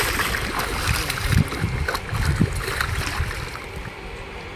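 A hooked fish thrashing and splashing at the water's surface close to the bank, in irregular bursts that are strongest in the first three seconds and die down toward the end.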